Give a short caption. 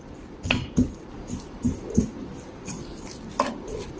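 Metal spoon stirring flour and wet dough ingredients in a metal mixing bowl: irregular scrapes and clinks against the bowl.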